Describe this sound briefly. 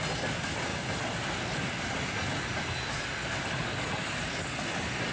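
Russian passenger coaches of a departing train rolling steadily past close by, their wheels clattering over the rail joints and points.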